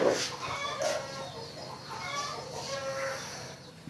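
Chickens clucking: short, repeated pitched calls.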